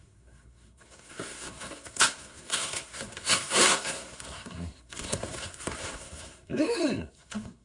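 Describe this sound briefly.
Brown paper mailer being torn and crumpled open and Blu-ray cases slid out of it, in irregular rustling, crackling bursts.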